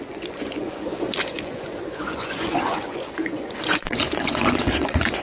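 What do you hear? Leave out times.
Hands splashing and sloshing in a shallow muddy pool among stones.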